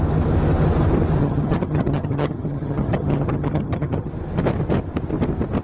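Wind blowing hard across the microphone: a dense low rumble broken by frequent sharp pops.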